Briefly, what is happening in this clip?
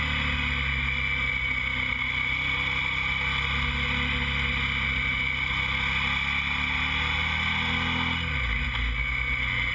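KTM motorcycle engine running while riding up a winding mountain road, its pitch falling and rising several times as the throttle opens and closes through the bends.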